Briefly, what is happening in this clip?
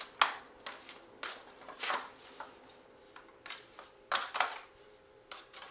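Disposable aluminium foil roasting pan crinkling and rattling in irregular short bursts as hands rub seasoning into a raw pork roast.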